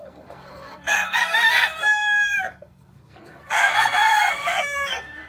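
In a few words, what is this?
rooster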